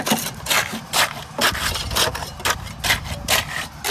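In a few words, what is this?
trowel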